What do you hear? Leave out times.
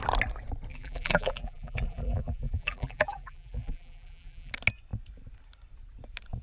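Water sloshing and splashing around a swimmer, with scattered sharp clicks over a steady low rumble.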